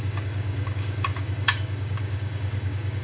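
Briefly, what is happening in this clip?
A steady low hum with a fast, even pulse, the loudest sound throughout. Over it, a few faint squelches and clicks from a hand mixing marinated raw chicken pieces in a steel plate.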